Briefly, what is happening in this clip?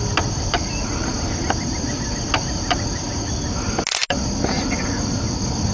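Steady high-pitched insect chorus, a continuous buzz holding two close pitches.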